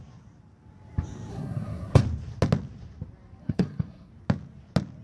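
Aerial fireworks shells bursting, about ten sharp bangs in quick succession, the loudest a little after one and a half seconds in.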